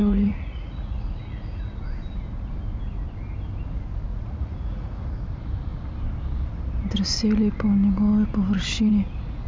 Mariborski otok, river Drava, tiny sand bay under old trees - few words, spoken out loud